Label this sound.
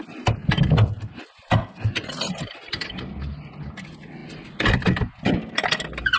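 trolley jack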